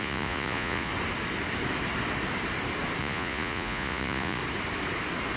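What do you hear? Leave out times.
Upper drop of the Cascata delle Marmore, the Velino river plunging into its pool: a loud, steady rush of falling water.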